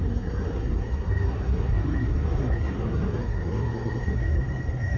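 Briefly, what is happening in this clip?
Freight train of autorack cars rolling past.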